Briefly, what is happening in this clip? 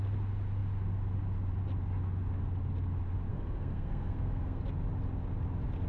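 Straight-piped 2008 Subaru Impreza WRX STi's turbocharged flat-four, breathing through a Tomei Expreme Ti exhaust and a Perrin cold air intake, droning steadily at low revs while driving.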